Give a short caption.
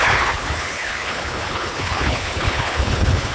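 Skis sliding over packed snow in a steady hiss, with wind buffeting the microphone as the skier moves downhill.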